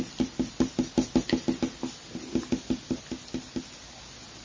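Coloured pencil shading on smooth hot-press watercolour paper: short back-and-forth strokes give a faint scratch about five times a second, stopping about three and a half seconds in.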